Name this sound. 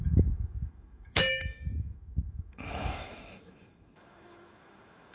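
air rifle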